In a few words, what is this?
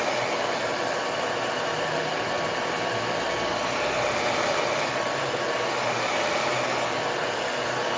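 hair dryer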